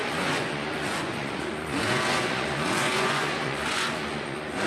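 Monster Mutt Dalmatian monster truck's supercharged V8 engine revving in repeated blips, the pitch climbing and dropping about once a second as the truck is driven across the dirt arena floor.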